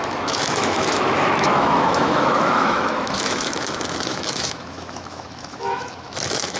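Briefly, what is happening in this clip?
A plastic crackers packet crinkling in several short bursts as crackers are pulled out and dropped into a pan.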